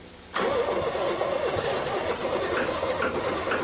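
Starter cranking the explosion-proof tugger's engine. It cuts in suddenly about half a second in, with a regular beat of about two a second.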